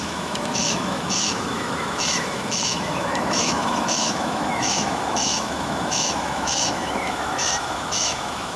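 An animal in the meadow calling: a short rasping chirp repeated steadily in pairs, about three every two seconds, over a faint outdoor hiss.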